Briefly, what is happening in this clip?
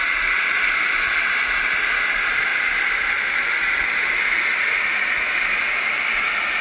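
Steady hissing rush of water past a GoPro's waterproof housing as it is towed underwater on a scallop dredge, with a faint whine drifting slowly in pitch.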